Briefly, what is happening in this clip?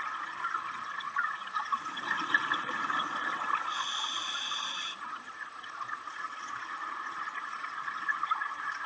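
Scuba diver breathing through a regulator underwater.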